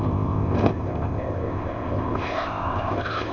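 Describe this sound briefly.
Single-engine light aircraft's propeller engine running as the plane rolls along the runway.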